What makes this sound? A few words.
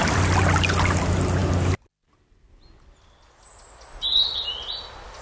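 birds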